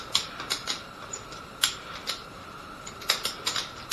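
Ratchet strap buckle clicking as it is worked by hand to loosen the strap: irregular light clicks, some in quick runs, over a faint steady hum.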